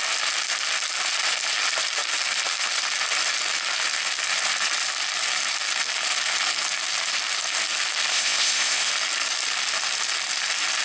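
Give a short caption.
Chopped eggplant, tomato and potato frying in a nonstick frying pan, a steady crackling sizzle.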